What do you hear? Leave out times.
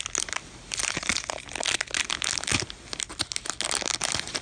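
Clear plastic packaging crinkling and rustling as hands unwrap a small doll accessory.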